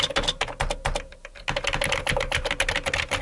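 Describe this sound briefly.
Fast typing on a computer keyboard.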